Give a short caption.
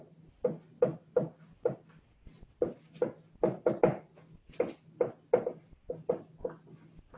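Dry-erase marker writing on a whiteboard: a run of short, irregular strokes and taps with brief pauses between words, over a faint steady low hum.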